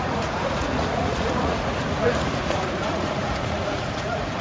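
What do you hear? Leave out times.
Water polo players swimming and splashing across a pool.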